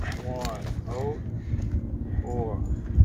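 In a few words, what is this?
footsteps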